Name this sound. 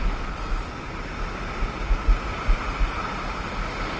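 ocean surf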